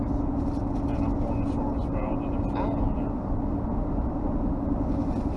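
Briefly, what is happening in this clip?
Steady road and engine noise inside a car cabin cruising at highway speed: a constant low drone with a steady hum running through it.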